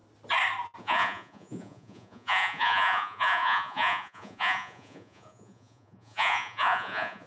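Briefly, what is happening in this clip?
Young dogs yapping and barking in quick clusters of short, sharp barks while playing tug with rope toys, over a low steady hum.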